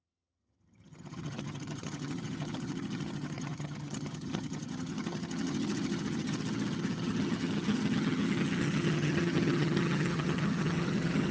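Streamliner C-16's inline 16-cylinder engine, built from two Buick straight-eights joined end to end, running as the car drives by. After about a second of silence near the start, the engine fades in and grows steadily louder, its note rising slightly near the end.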